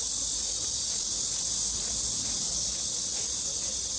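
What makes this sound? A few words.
insects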